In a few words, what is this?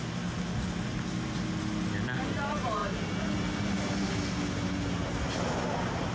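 hum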